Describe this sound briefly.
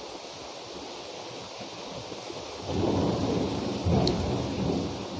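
Very heavy rain pouring steadily.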